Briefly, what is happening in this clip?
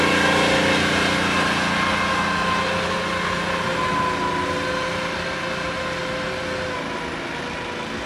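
Ride-on Hydro Sopper water-removal roller running with a steady engine drone.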